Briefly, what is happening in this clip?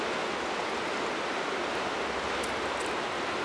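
A steady, even background hiss.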